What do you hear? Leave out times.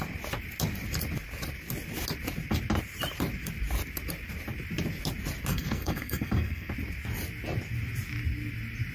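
Gun-handling sounds.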